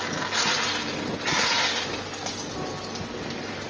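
Whole sage leaves dropped into hot sunflower oil about a centimetre deep in a small pan, sizzling. The oil flares up in two louder bursts of sizzle about a second apart, then settles to a quieter fizz as the leaves fry.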